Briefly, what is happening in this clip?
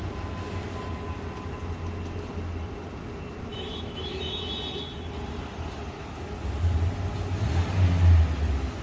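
Rain and traffic on a flooded street: cars drive through deep water over a steady low rumble.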